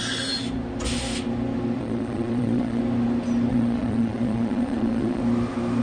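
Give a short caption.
CNC vertical lathe running with a steady machine hum holding a couple of low tones.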